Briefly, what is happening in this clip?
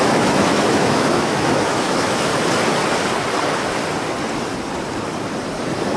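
Ocean waves.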